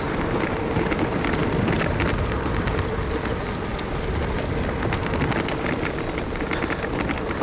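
Riding noise from a moving bicycle: steady low rumble of wind on the microphone and tyres on the road, with a faint steady hum and many small irregular ticks and rattles.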